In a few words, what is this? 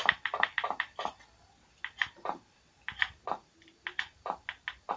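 remote control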